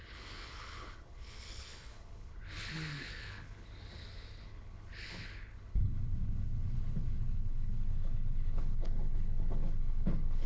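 Heavy, hissing breaths through the nose of a man gagged with tape, about six in a row. About six seconds in, a loud, steady low rumble cuts in suddenly and holds, and a sharp click comes near the end.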